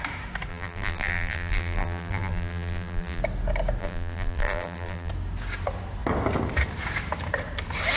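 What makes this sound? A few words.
electric screwdriver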